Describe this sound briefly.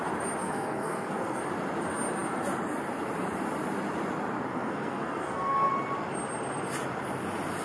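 Steady road traffic noise.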